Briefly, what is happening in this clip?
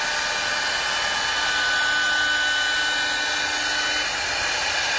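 CNC wood-turning lathe cutting a wooden baluster: the high-speed router spindle gives a steady whine over a constant hiss of wood being cut.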